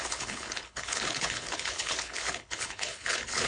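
Advertisement paper crinkling and rustling in irregular bursts as hands roll it around a small rock, with a brief lull about a second in.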